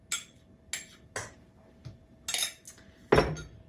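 A stainless steel mixing bowl knocking and clinking about six times as bread dough is worked in it, with the loudest, a heavier thump, near the end.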